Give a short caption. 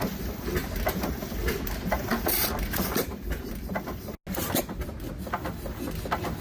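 Associated Six Mule Team single-cylinder hit-and-miss gas engine running, with sharp knocks and clicks from its firing and valve gear at uneven spacing, a few much louder than the rest.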